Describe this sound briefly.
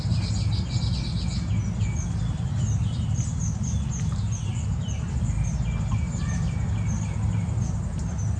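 Small birds chirping, with quick repeated calls and a few short trills, over a steady low rumble.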